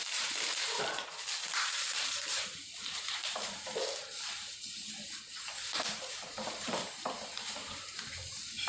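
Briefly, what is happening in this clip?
Bubble wrap and plastic packing crinkling and crackling as they are pulled off a fishing rod.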